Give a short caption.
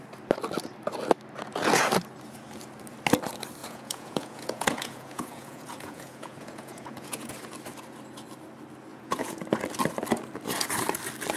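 A cardboard shipping box and its packaging being opened by hand.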